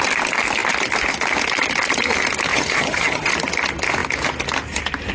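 A group of people clapping together: dense, uneven applause that thins out about five seconds in.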